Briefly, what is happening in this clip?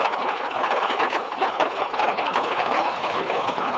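Heavy rain falling on the metal roof of a VW Beetle, heard from inside the car as a dense, steady hiss of drops.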